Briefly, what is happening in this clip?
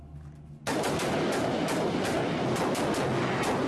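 Several 5.56 mm service rifles firing in an enclosed concrete range.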